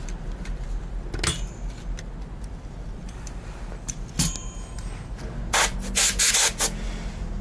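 Hands-on PC hardware handling: light clicks as the Intel stock cooler comes off the motherboard. About four and a half seconds in, the CPU socket's metal retention lever and load plate are released with a sharp snap that rings briefly. Then comes the loudest part, a quick run of crinkles from clear plastic being handled.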